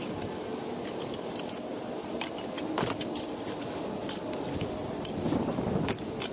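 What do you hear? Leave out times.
Scattered clicks, rattles and scraping for a while.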